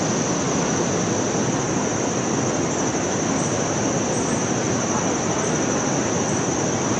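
Steady outdoor background noise: a constant high-pitched buzz over an even, broad hiss, with no distinct events.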